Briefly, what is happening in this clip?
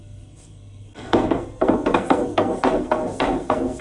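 Long thin wooden rolling pin rolling out floured dough on a wooden board.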